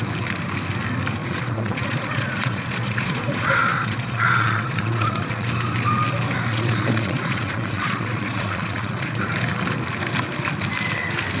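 Steady outdoor background noise with a low hum, faint short high calls now and then, and a single sharp click about two and a half seconds in.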